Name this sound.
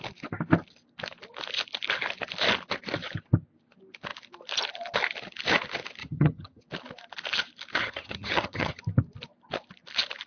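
foil wrapper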